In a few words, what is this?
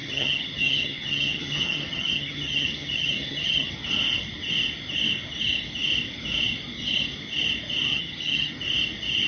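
cricket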